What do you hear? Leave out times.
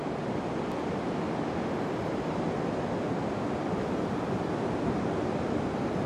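Ocean surf breaking on a sand beach.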